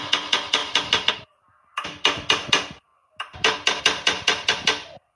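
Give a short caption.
Hammer striking the rusty cast-iron crankcase of an old air compressor around its shaft end and end cover.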